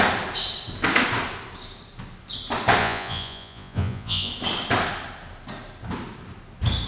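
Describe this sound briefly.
Squash rally.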